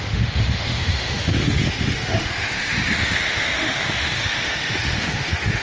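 Traffic on a wet, snowy road: a steady hiss of car tyres on slush that swells about halfway through, over irregular low rumbling on the microphone.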